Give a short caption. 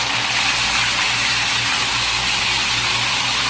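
A whole marinated chicken frying in hot oil in a wok, being browned: a steady sizzle with a steady low hum underneath.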